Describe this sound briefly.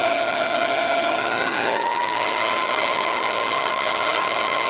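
Bosch GL-20 canister vacuum cleaner's motor whining.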